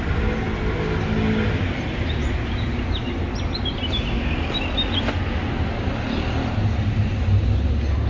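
Small bird chirps in the middle, then one clear call sliding downward near the end, over a steady low rumble.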